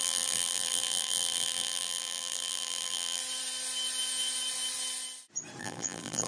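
Grinding wheel machine grinding down the weld built up on a steel differential gear's broken teeth: a steady motor hum with a high grinding hiss. It cuts off suddenly about five and a half seconds in, giving way to a different, noisier background.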